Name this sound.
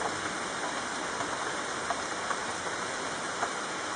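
rain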